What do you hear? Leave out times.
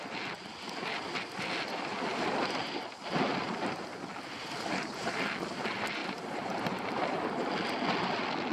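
Wind rushing over the microphone of a skier moving downhill, mixed with skis scraping over packed snow.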